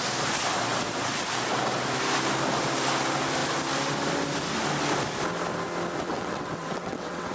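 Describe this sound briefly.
Speedboat's outboard motor running at speed with a steady drone, over the loud rush of water spray and wind.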